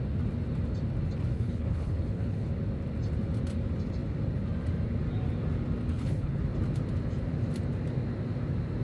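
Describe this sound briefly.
Airbus A320 heard inside the cabin over the wing at takeoff thrust: a steady, loud engine and airflow noise through the takeoff roll, lift-off and initial climb.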